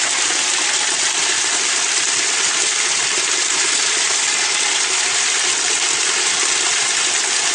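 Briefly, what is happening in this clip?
Two spouts of water pouring from carved stone channels and splashing into stone basins below: a steady, unbroken rushing splash.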